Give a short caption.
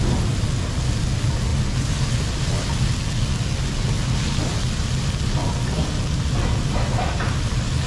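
Food frying and sizzling steadily in a hot pan, with scattered light clicks of a utensil stirring it.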